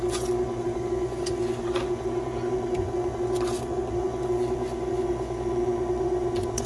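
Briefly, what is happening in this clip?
A steady motor hum at a constant pitch, with scattered light clicks of a spoon scooping cookie crumbs into plastic cups.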